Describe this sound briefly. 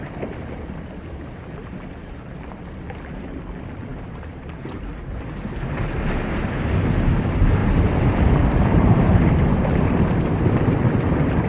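Ocean surf.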